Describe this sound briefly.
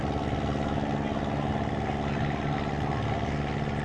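Engine of a small antique runabout running at a steady speed across the water, a low even hum that holds its pitch throughout.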